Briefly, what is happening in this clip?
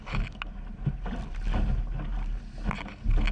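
Small sailing dinghy driving through choppy water: a steady rumble of wind and rushing water, broken by frequent irregular slaps of waves against the hull.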